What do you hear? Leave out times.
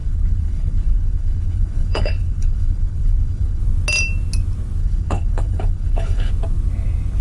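Glassware clinking: crystal tumblers and a decanter being handled, with a few sharp clinks.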